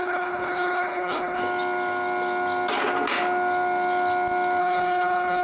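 Electric motor running steadily with a hum of several steady tones. About three seconds in there is a brief rattle ending in a sharp knock.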